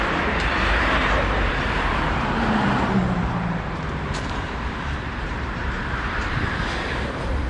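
Road traffic noise from cars passing on a city street: a steady rumble that swells as vehicles go by, about a second in and again near the end.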